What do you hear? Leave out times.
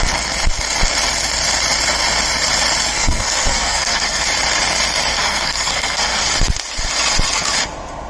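Stick-welding arc from a 1 mm E6313 rod on 1 mm sheet steel. A few short stuttering strikes as the arc is started.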